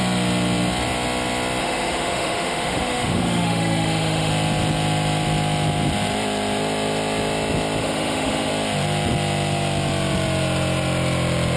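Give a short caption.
Ducati 1199 Panigale's Superquadro V-twin engine heard from on board at speed on a track, the revs climbing under throttle and dropping off several times as the rider brakes and accelerates through the corners. Wind rush on the fairing runs beneath it.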